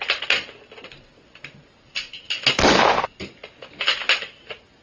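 Quick clicks and clacks in three clusters, with a heavier knock a little under three seconds in.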